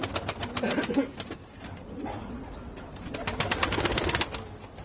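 Turkish tumbler pigeons in a wooden loft: low cooing, with bursts of wing claps and flapping in the first second and again from about three to four and a half seconds in as a bird flies across the loft.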